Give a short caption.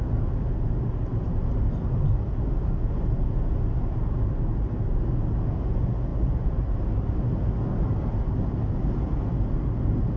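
Steady low rumble of a car's engine and tyres heard from inside the cabin while driving along a road.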